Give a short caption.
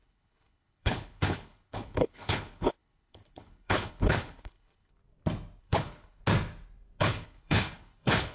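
Small hammer tapping iron upholstery nails into the metal ring at the top of an umbrella, pinning the loose ring to the shaft. It comes as light, sharp taps in groups.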